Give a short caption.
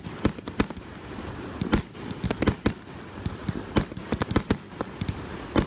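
Aerial fireworks going off in a rapid, continuous barrage.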